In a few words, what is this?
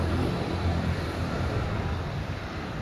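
vehicle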